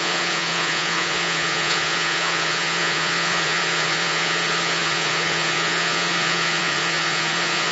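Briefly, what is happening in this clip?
Room tone: a steady low hum with an even hiss behind it, unchanging throughout.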